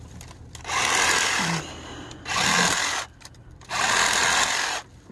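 Cordless reciprocating saw cutting through tree branches in three short bursts, each about a second long, with brief pauses between.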